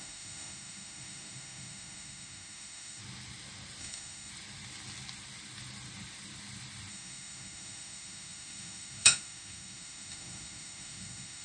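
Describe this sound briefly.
A thin patishapta crepe sizzling faintly in a non-stick frying pan.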